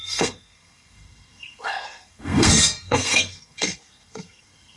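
A hand mixing rice and fish curry on a steel plate: a string of short rubbing and scraping sounds, the loudest about two and a half seconds in.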